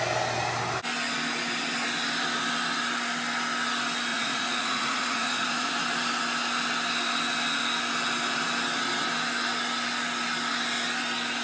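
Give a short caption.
Hand-held hair dryer running steadily, blowing air.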